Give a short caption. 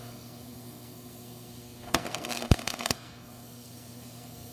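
Bursts of rapid, sharp cracks and clicks.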